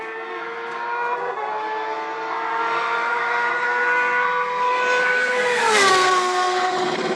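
Porsche 997 GT3 rally car's flat-six engine held at high revs flat out, its pitch climbing steadily as it approaches, then dropping sharply about five and a half seconds in as it passes close by with a rush of air.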